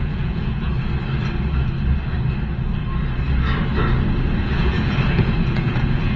contact microphones on metallic fence in a forest